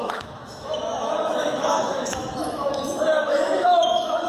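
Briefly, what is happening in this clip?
A basketball bouncing a few times on a hardwood gym floor, amid the echoing chatter of players and spectators in a large gymnasium.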